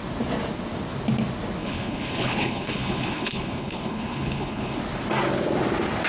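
A few faint, sharp clicks of a computer mouse against quiet room tone, with a louder knock and brief rustle near the end.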